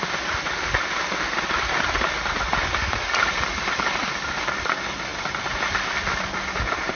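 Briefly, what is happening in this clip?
Skis sliding and scraping over groomed snow, a steady hiss.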